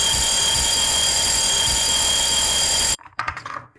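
Alarm clock ringing loudly and steadily, cutting off suddenly about three seconds in. A short burst of clattering and rustling follows.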